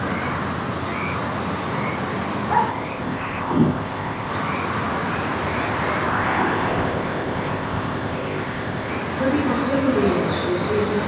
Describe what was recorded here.
Dentro del Casal se celebra esta noche un espectáculo que también llega a escucharse afuera, mezclándose con el ambiente nocturno del campo y el tráfico distante en la carretera.